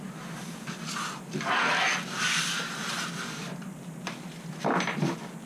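A small plastic parts bag rustles for about a second and a half as it and a few small parts are gathered up off a workbench. Two sharp light knocks follow near the end.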